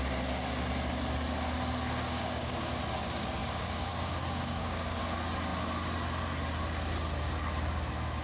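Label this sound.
truck engine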